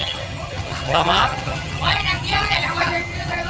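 Several people's voices talking and calling out in a street, over a steady low rumble like traffic or an idling engine.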